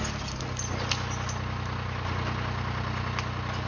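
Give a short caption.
Timberjack 230 cable skidder's diesel engine running.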